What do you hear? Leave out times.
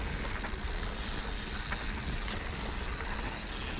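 Mountain bike riding down a dirt forest singletrack: steady rush of wind on the microphone mixed with the rumble of the tyres over the ground.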